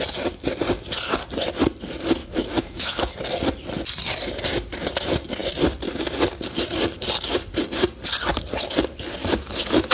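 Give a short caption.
Crushed purple ice being bitten and chewed close to a clip-on microphone: dense, continuous crunching and crackling.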